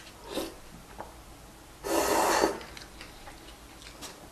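One short, noisy slurp of udon, about two seconds in, with a few faint clicks of utensils.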